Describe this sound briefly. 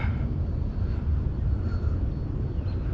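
Gusty wind buffeting the microphone, a steady low rumble.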